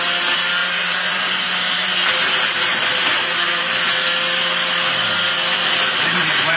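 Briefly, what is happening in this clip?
Countertop blender motor running steadily at full speed with a constant hum, blending ice cubes and vodka into a frozen cocktail.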